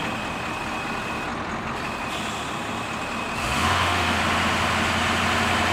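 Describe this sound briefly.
1982 Ford 8000 crane truck's 8.2-litre V8 diesel running steadily, powering the crane's hydraulics while the boom is worked.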